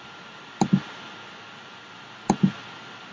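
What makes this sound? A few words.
computer mouse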